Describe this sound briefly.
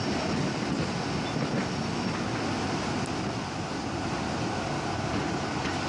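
BR Class 45 'Peak' diesel locomotive under way, its Sulzer 12LDA28 twin-bank diesel engine running along with the rumble of wheels on the rails, heavily overlaid by wind buffeting on the microphone.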